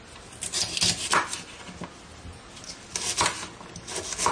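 Kitchen knife cutting the hard core of a cabbage down onto a wooden cutting board: a few separate sharp strokes with pauses between them, the clearest about a second in and again past three seconds.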